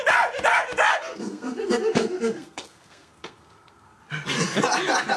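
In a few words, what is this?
laughter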